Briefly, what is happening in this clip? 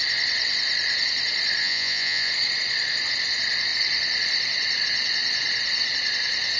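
Night insect chorus.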